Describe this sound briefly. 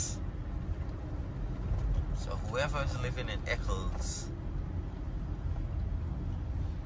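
Road and engine noise inside a moving car.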